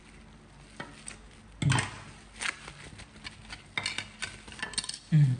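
Plastic bubble wrap crinkling and rustling as it is pulled off a figure's parts by hand, in irregular bursts.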